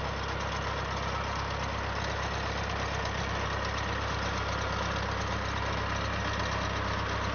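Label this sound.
tractor engine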